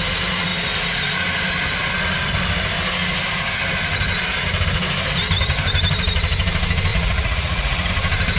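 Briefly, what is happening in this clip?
Cordless drill driving a hole saw through chipboard loft flooring, cutting steadily with a wavering whine.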